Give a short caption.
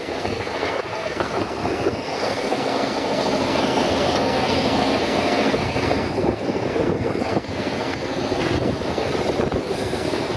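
Wind buffeting the microphone, a steady rumbling roar with fast flutter.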